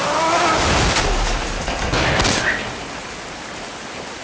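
Heavy cascade of water pouring and splashing, a steady rush with a deep rumble underneath that swells about a second in and eases off after about three seconds. A couple of sharp knocks cut through it.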